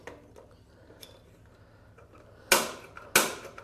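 Piezo igniter of a Mr. Heater portable propane heater snapping three times, about half a second apart in the second half, as the control knob is turned to spark the pilot. Faint ticks from the knob come before the snaps.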